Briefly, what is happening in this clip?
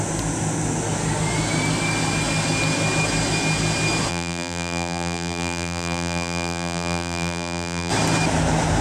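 Large oil/chemical tanker underway, its engine giving a steady low drone under a noisy rushing haze.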